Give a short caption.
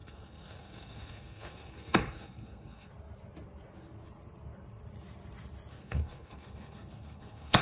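Plastic cling film rustling and crinkling as it is peeled off a hard, frozen biscuit-cake log on a wooden cutting board, with a few sharp clicks and knocks scattered through.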